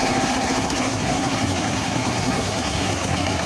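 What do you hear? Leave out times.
New Holland Dabung 85 tractor's diesel engine running, heard at the exhaust stack, with a note the owner likens to a Peter engine; he blames it on tappets that keep working loose and need readjusting after every spell of load.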